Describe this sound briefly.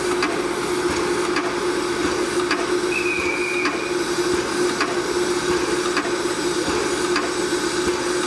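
ČSD class 434.2 steam locomotive standing in steam.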